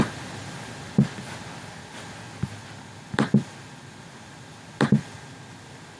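Computer mouse button clicking: five or six sharp clicks a second or more apart, two of them in quick pairs, against faint room tone.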